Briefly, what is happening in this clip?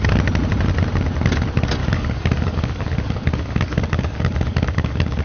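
Harley-Davidson Forty-Eight's 1200 cc V-twin running loud through Vance & Hines exhausts while riding.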